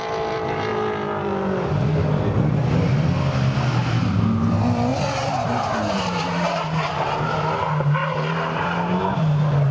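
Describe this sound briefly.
Drift cars' engines revving up and dropping back again and again, with tyre squeal from cars sliding through the corners.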